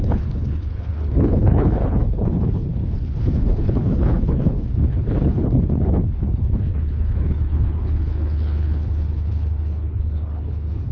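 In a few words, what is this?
wind, boat engine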